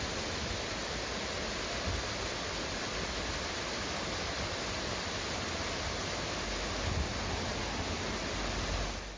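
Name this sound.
fountain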